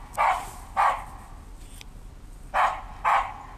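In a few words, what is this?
dog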